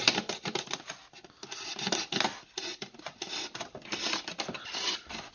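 Utility knife blade drawn along a styrofoam cooler lid, scoring a shallow groove: an uneven run of short scratchy, squeaky scraping strokes.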